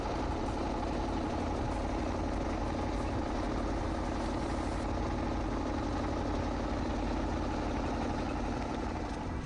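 Wooden fishing boat's engine running steadily under way, a loud, even drone.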